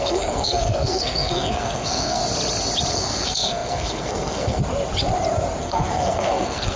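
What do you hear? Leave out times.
Natural outdoor ambience of small birds chirping over a steady high insect buzz.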